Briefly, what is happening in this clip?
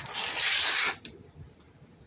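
Scoop scraping and digging through thick spackle paste in a plastic bowl. There are a few short scrapes with small clicks between them.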